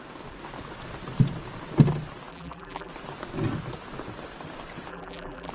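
Steady rain hissing on the river and boat, with two sharp knocks about half a second apart around one and a half seconds in.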